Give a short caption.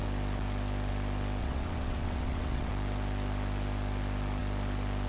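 Loud, unchanging electrical buzz: a low hum with many evenly spaced overtones over a steady hiss, as carried on the audio of an FPV goggles' DVR recording from the quad's video link.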